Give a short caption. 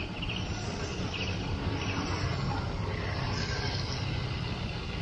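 Steady road noise while riding along a wet road: a low vehicle rumble and wind.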